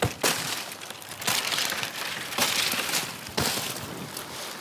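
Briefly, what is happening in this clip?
Chopping blows of a hand blade into chestnut stems being cut for basket-making wood.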